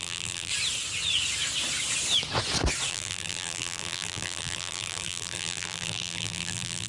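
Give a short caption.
Many young chicks peeping continuously, a dense chatter of short high chirps.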